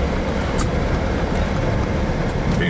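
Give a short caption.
Silence.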